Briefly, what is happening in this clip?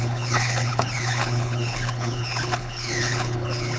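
Samson Advanced horizontal single-auger slow juicer running with a steady low motor hum while its auger crushes kale.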